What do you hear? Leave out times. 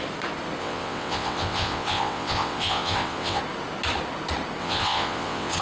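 Typing on a computer keyboard: irregular runs of keystrokes with short pauses between them, as login details are entered.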